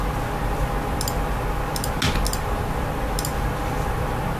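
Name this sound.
computer mouse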